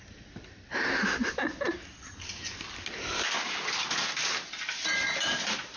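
Chopsticks and utensils clicking and clinking against a ceramic plate: a short clatter about a second in, then a run of light taps with a brief ringing clink, and a low thump just before the end.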